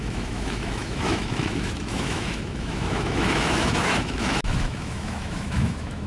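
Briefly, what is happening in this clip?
Rustling and swishing of a nylon mesh net and a woven plastic sack as the net is stuffed into the sack.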